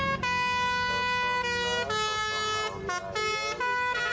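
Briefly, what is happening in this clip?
Bus telolet horn: a coach's multi-trumpet air horn playing a tune.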